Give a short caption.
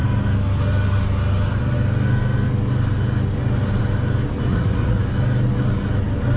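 Valtra N 121 tractor's diesel engine running at a steady, even speed while mowing, heard inside the cab, together with the drive of the Claas Corto front drum mower.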